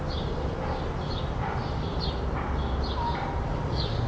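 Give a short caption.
Birds chirping.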